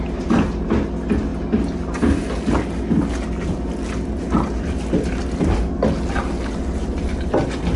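Thick egusi soup in a pot making soft, irregular wet plops, about one or two a second.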